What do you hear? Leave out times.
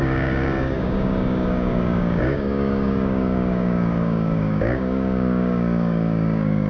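Honda Sonic motorcycle with a swapped-in single-cylinder, four-valve Honda CBR150 engine, breathing through an exhaust fitted with a silencer, pulling hard.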